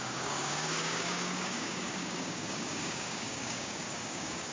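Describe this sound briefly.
Floodwater rushing steadily over a road.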